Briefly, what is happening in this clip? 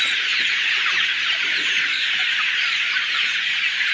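A large crowded flock of chickens calling all at once: a dense, steady chorus of many overlapping high peeps and chirps.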